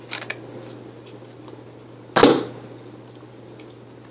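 Nerf Triad EX-3 spring blaster being primed with a few small clicks near the start, then firing a foam dart with one loud, sharp shot about two and a half seconds in.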